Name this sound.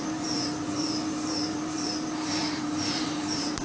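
testing machine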